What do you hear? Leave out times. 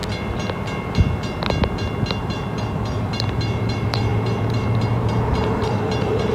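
Union Pacific hy-rail pickup truck running along the track on its rail wheels.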